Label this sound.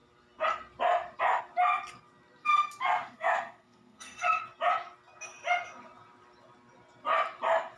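dog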